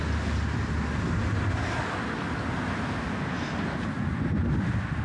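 Steady low rumble and hiss of wind on the microphone, growing gustier near the end.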